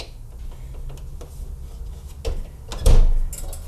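GE portable dishwasher door pushed shut with one loud thud about three seconds in, followed by a few quick clicks from the machine as it starts its wash cycle. Faint ticks come before the thud.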